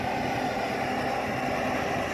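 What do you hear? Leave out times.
T-150K tractor's YaMZ-236 V6 diesel running steadily under load while pulling a field cultivator, growing steadily louder as the tractor approaches.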